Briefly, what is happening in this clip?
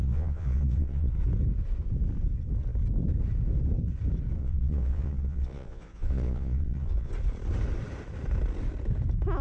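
Wind buffeting the helmet-mounted GoPro's microphone during a downhill ski run, a loud low rumble mixed with the hiss and scrape of skis on snow.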